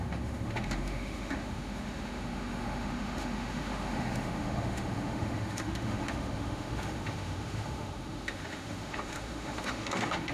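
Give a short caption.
Engine of an old square-body pickup running steadily as it plows snow.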